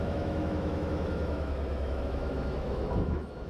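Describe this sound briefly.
Mack Granite plow truck's diesel engine running under load, its pitch rising and falling as it changes speed, over a steady rushing noise from the moving truck.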